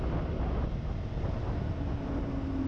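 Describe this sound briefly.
Motorcycle engine under hard acceleration, its note climbing and dropping again several times as it shifts through the gears, over a steady rush of wind.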